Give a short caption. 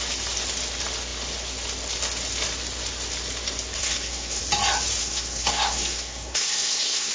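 Hot oil sizzling in a nonstick frying pan as egg-battered perilla leaves (kkaennip jeon) fry.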